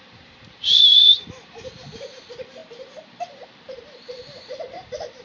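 A short, loud, high-pitched whistle-like squeal about a second in, then an infant babbling and cooing in small pitched sounds.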